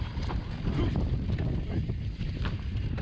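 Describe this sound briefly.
Wind buffeting the microphone over a steady rumble, with many short knocks and rattles from a mountain bike riding a rough trail.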